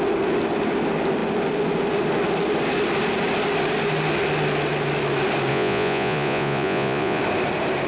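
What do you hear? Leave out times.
Speeding train running at speed.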